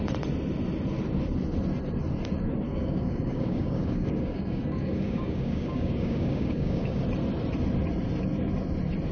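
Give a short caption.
Steady low rumble of road and engine noise inside the cabin of a car travelling at highway speed.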